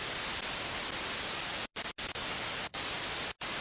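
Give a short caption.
Loud television static hiss, broken by several brief silent gaps.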